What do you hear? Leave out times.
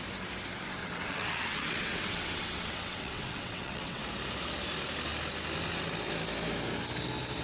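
Heavy road traffic passing close: trucks, a bus and motorcycles going by one after another.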